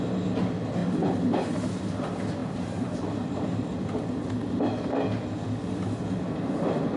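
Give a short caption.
Izu-Hakone Railway 3000-series electric train running, heard from inside the front car: a steady rumble of wheels on rail with scattered clicks over rail joints.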